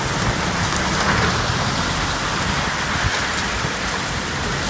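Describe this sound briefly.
Heavy thunderstorm rain pouring onto a street and roofs: a steady hiss, broken by a few sharp taps.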